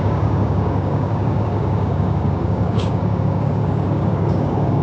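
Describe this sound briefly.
Steady low drone of heavy diesel machinery.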